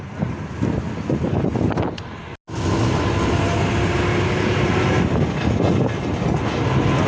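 Gusty wind noise on the microphone, then after an abrupt cut about two and a half seconds in, the steady running noise of a moving vehicle: a low engine hum under wind and road noise.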